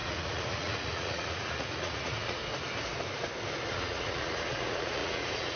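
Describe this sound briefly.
Double-stack intermodal container cars of a CN freight train rolling past: a steady noise of steel wheels on rail.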